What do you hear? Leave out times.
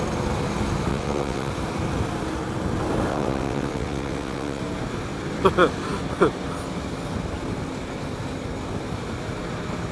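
Motorcycle engine under full-throttle acceleration over heavy wind rush.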